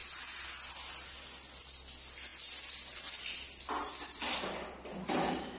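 Water from a handheld shower head spraying onto wet hair, a steady hiss with splashing. Near the end there is a sharp knock and the spray dies away.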